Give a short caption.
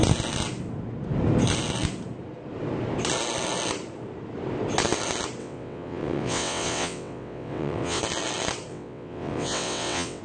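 MIG welder stitch-welding sheet steel.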